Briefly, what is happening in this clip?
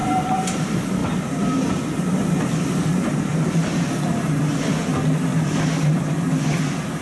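GWR 2800 class 2-8-0 steam locomotive 2857 pulling away with its train: a regular exhaust beat of hissing chuffs that gradually quickens and fades as the engine draws away, over a steady low rumble.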